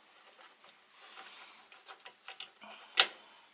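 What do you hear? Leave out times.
Small irregular clicks, taps and rustling from handling PC cables and plastic connectors while fitting the front-panel leads onto a motherboard, with a few sharper clicks.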